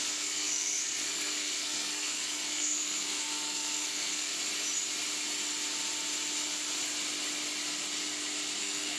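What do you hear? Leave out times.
Ruinuo R-1325F-E CNC router with a saw-blade head running.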